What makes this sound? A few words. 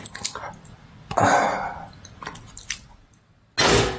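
CO2 launcher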